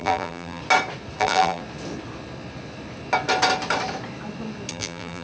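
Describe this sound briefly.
Metal pans and utensils clanking and clattering in several short clusters of knocks, some with a brief metallic ring.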